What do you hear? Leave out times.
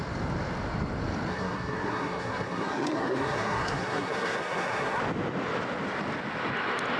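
Airbus A320neo's Pratt & Whitney PW1100G geared turbofan engines during the landing roll.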